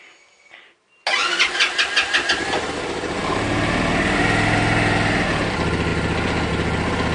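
Microsquirt fuel-injected Boom Vader 125's single-cylinder four-stroke engine starting about a second in. It fires unevenly at first, then catches and settles into a steady idle that rises a little before easing back.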